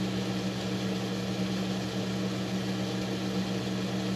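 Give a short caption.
Metal lathe running steadily, its motor and gearing giving a constant hum as the chuck spins a small workpiece being turned down.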